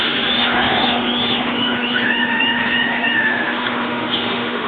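A bird singing: a run of about ten short, arching chirps that come faster and drop in pitch over about four seconds, with a thin steady whistle under the later notes.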